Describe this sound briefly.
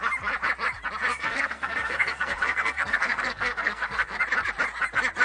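A flock of white domestic ducks quacking together: many loud, overlapping calls in a continuous chorus.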